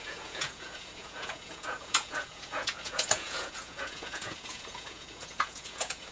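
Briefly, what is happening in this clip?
Jindo dogs eating Korean melon from a hand: many small wet chewing and lip-smacking clicks.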